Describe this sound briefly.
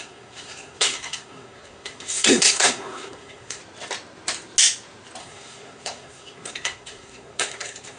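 Zomei Q555 aluminium tripod's flip-lock leg clamps being opened and snapped shut as the leg sections are pushed closed: a run of sharp clicks and clatter.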